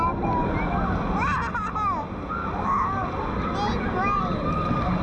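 Choppy lazy-river water sloshing and splashing right at the microphone, which sits at the water's surface, with children's voices calling throughout.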